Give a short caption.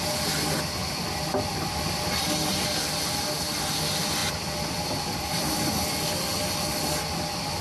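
Sawmill band saw running and ripping through a wooden plank: a steady loud whine and rasp of blade and motor.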